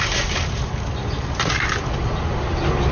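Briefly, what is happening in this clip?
Soft rustling and scraping of gloved hands working succulents and soil into an earthenware jar.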